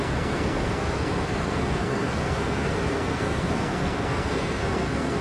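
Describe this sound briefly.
Steady hum and hiss of a ventilation or air-conditioning fan.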